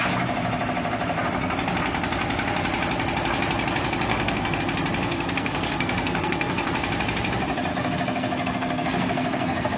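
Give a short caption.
Concrete mixer's small stationary engine running steadily under load.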